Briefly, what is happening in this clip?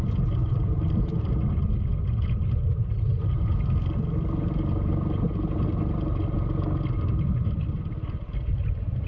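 Small motorcycle engine running under way, with heavy wind rumble on the handlebar-mounted microphone.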